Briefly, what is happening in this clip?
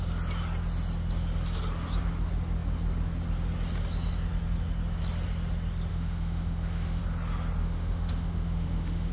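Radio-controlled race cars lapping, their motors giving high whines that rise and fall as they pass, over a steady low hum.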